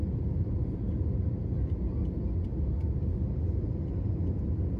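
Steady cabin noise of an Airbus A320 on approach, heard from inside the cabin: jet engine and airflow rumble, mostly low and even.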